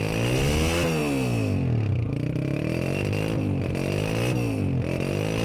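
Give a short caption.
Honda CG125's single-cylinder four-stroke engine running through its new genuine Atlas Honda silencer, freshly started from cold.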